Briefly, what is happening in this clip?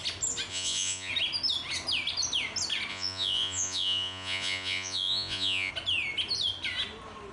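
Caged twa-twa seed-finch (bicudo) singing.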